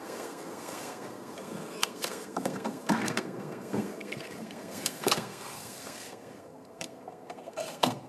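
Hotel room door being unlocked and opened: a string of clicks and knocks from the lock and the metal lever handle over a steady background hum, ending with a sharp click as the light switch is pressed.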